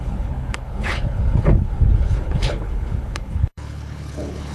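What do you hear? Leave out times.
Helicopter flying overhead at a distance: a steady low rotor and engine drone with a few sharp clicks.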